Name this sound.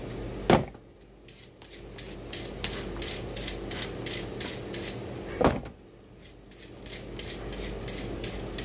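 carrot scraping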